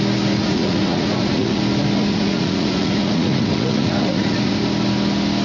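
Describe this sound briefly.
Steady machine hum, an electric motor or blower running without change, with a constant low drone under a hiss.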